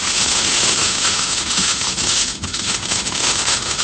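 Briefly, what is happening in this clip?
Parchment paper crinkling as it is crumpled and pressed into a round metal cake pan.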